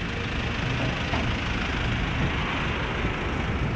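Steady low rumble of motor vehicles running and moving, with a short car-horn toot cutting off at the very start.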